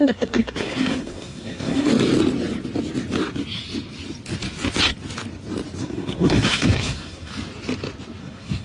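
Rustling and crinkling of sleeping bags and blankets as people shift about on camp cots. A quick run of small clicks comes in the first second, and a sharper knock about five seconds in.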